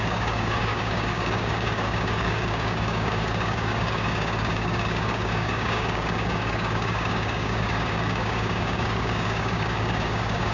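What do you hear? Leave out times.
Sand wash plant machinery running steadily: an unchanging mechanical hum with a strong low drone.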